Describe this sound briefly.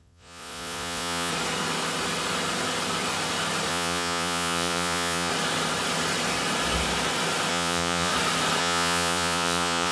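Flexible-shaft rotary tool spinning an 80-grit abrasive-tape bob inside a cast-iron cylinder head port, polishing it smooth.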